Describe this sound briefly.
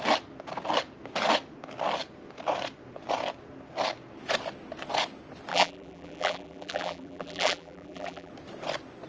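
Metal palette knife working modeling paste on a board.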